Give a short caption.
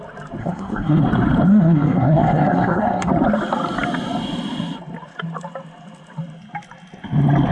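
Scuba diver breathing through a regulator underwater.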